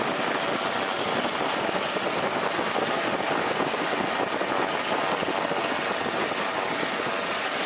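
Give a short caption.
Helicopter running, heard from on board: a loud, steady blend of rotor and engine noise with a thin high whine above it.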